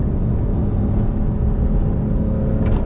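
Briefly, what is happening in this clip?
2014 Porsche 911's flat-six engine running at cruise under a heavy low rumble of wind and road noise.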